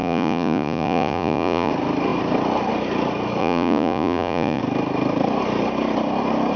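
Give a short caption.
Off-road motorcycle engine running under varying throttle, heard from the rider's helmet camera.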